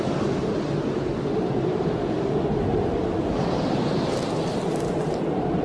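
Steady low rushing wind noise, with a brief airy hiss about four to five seconds in.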